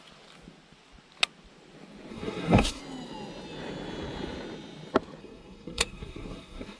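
A cast with a baitcasting rod and reel: a sudden loud burst about three seconds in, then the reel's spool whining with a slightly falling pitch for about two seconds as line pays out. Sharp single clicks from the reel come before and after the cast, the last as the handle is turned.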